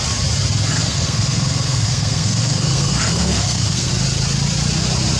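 Steady low outdoor rumble, even throughout, with a faint high hiss above it.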